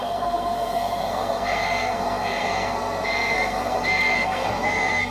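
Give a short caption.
RC truck sound module playing a reversing-alarm beeper.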